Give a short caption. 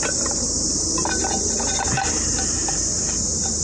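A steady, high-pitched chorus of insects.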